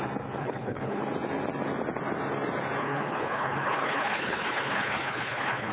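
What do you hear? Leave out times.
Snowmobile engine running steadily while riding over snow.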